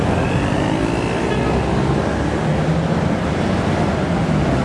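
Busy street traffic: double-decker buses and cars driving past, with a steady low engine tone from the vehicles passing close.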